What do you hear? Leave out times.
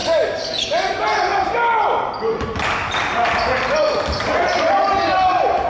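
Basketball game in a reverberant gym: a ball bouncing on the hardwood court amid a steady mix of voices from players and spectators calling out.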